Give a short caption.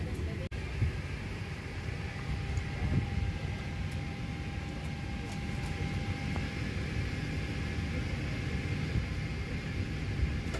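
Steady low hum of a Boeing 777-300ER cabin parked at the gate.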